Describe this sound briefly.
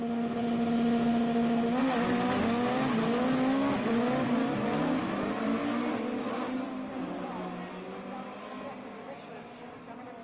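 Several rallycross cars on a start line holding their engines at high revs together.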